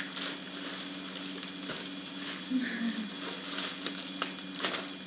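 Plastic mailer bag crinkling and crackling as it is pulled open by hand, with a few sharper crackles in the second half.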